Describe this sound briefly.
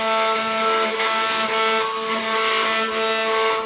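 CNC router spindle running with a steady whine made of several tones, its bit cutting into a wooden door panel with a rough noise that swells and eases as the tool moves through the carving.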